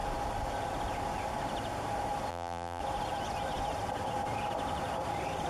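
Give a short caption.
Open-field ambience with small songbirds singing faintly, several short rapid trills, over a steady hum.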